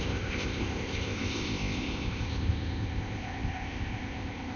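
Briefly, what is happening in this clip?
Steady low rumble of a diesel-hauled passenger train pulling away and receding into the distance.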